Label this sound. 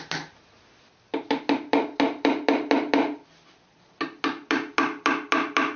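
hammer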